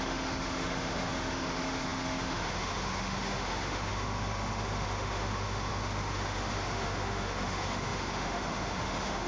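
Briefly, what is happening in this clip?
Heavy diesel engine of earth-moving machinery running steadily.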